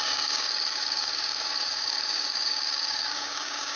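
Small mains-powered 100 V, 70 W electric grass shears (YLB-160) running: the motor and reciprocating cutter blade make a steady buzzing whir, easing slightly a little after three seconds in.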